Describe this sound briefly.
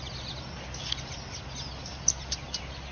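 A hummingbird singing.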